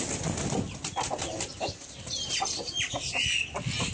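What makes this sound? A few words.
bird wings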